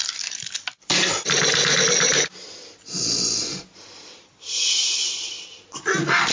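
A person making loud, wheezing, breathy noises in a series of about five long bursts with short pauses between them, the last one rising in pitch.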